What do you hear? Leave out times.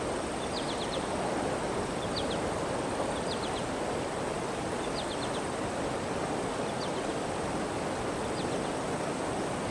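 Steady rushing noise of flowing water.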